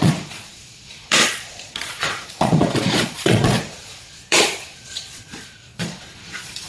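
Kitchen utensils and cookware knocking and clattering during food preparation, with two sharper knocks about a second and a half and four seconds in and smaller clatters between them.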